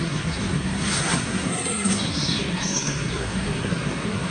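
A few short, high bird chirps about two to three seconds in, over a steady low background noise.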